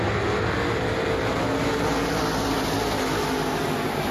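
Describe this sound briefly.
A pack of USRA Stock Cars' V8 engines racing past at high revs, several engines overlapping with their pitches rising and falling.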